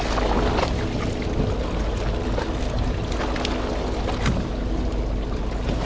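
Fishing boat's engine running steadily, a low drone, with wind buffeting the microphone.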